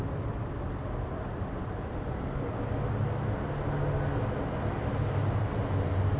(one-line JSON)
{"title": "MAMAC Rooftop, Place Yves Klein, Nice, France - MAMAC rooftop", "date": "2014-05-09 14:11:00", "description": "Recording taken from the rooftop of the Contemporary Art Museum in Nice. You can hear sounds of traffic and skateboarders below.", "latitude": "43.70", "longitude": "7.28", "altitude": "23", "timezone": "Europe/Paris"}